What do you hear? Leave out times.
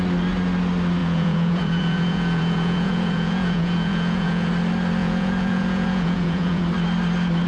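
Audi S2-R race car's turbocharged five-cylinder engine heard from inside the car, running hard at near-steady revs.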